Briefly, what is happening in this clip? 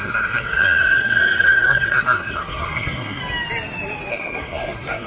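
Emergency vehicle siren wailing.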